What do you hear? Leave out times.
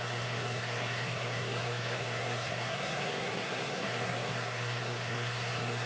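Sears Craftsman 12-inch radial arm saw running steadily with a dado blade fitted, cutting rabbets for tenons on the ends of wooden hive-frame top bars. A steady motor hum and blade noise with a couple of brief dips.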